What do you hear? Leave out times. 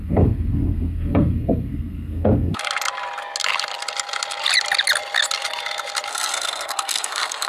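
Hand screwdriver backing screws out of a sheet-metal fluorescent light fixture. Scattered clicks and knocks come first.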